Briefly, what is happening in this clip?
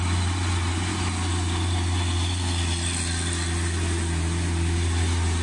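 Loaded Hino 500 dump truck's diesel engine running with a low, steady drone as it passes close, over a hiss of tyres on the wet road.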